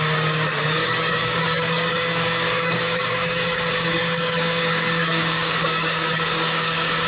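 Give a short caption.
Countertop blender motor running steadily while blending a liquid pie filling with chopped nuts.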